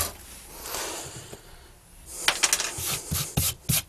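Hands brushing and handling a chipboard board on a worktop: a brief rush of noise in the first second or so, then a series of light knocks and taps from about two seconds in.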